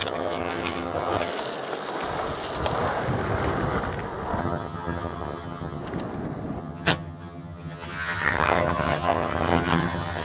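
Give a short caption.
Skateboard wheels rolling over concrete, with several sharp clacks of the board.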